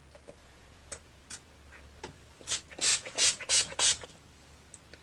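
Pump-mist bottle of Wet n Wild Photo Focus setting spray being sprayed five times in quick succession, about three hissy spritzes a second, after a couple of faint clicks.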